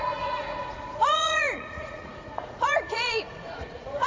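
Curling players shouting sweeping calls down the ice: two long held calls, one about a second in and a wavering one about three seconds in.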